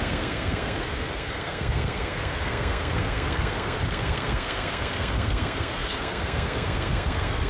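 Steady outdoor noise with wind buffeting the microphone in uneven gusts, and a few faint ticks or rustles.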